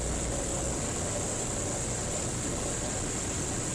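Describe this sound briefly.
Jabiru LSA-55 light aircraft engine and propeller running steadily, heard from inside the cockpit on approach. A low rumble swells and fades in gusts, from the severe buffeting of turbulence and crosswind.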